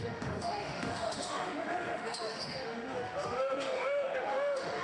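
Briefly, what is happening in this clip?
Basketball bouncing on a hardwood gym floor amid overlapping voices and shouts from players and spectators, echoing in a large gym.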